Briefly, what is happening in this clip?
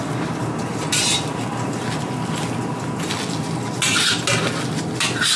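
Metal crepe spatula clicking and scraping against a steel crepe griddle as a crepe is lifted and folded.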